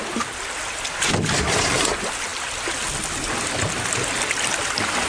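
River water rushing around a canoe as it runs a shallow, rough stretch, with wind buffeting the microphone and a few short knocks.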